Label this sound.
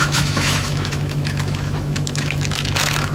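plastic packaging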